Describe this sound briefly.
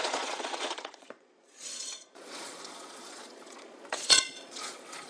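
Nuts, seeds and oats poured into a glass mixing bowl, in a series of short rattling pours with sharp clinks of almonds and pumpkin seeds against the glass.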